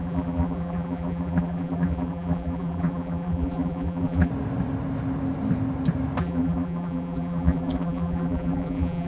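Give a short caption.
Mercedes-Benz Citaro O530G articulated bus under way, heard from inside: a steady engine drone with a held hum, and scattered small rattles and clicks.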